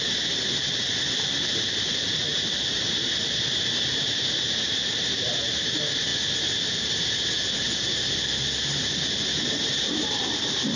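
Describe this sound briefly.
Steady, high-pitched insect chorus of continuous buzzing and shrilling with no pauses.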